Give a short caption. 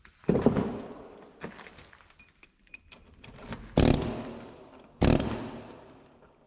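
Oxy-acetylene cutting torch burning off rusted truck-frame bolts.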